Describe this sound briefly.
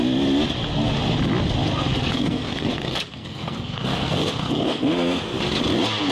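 Enduro dirt bike engine heard from on the bike, revving up and down over and over as it is ridden hard along a trail.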